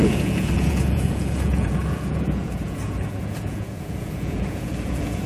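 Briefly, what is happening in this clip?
Chevrolet Silverado pickup's engine and tyre rumble heard from inside the cab while driving slowly.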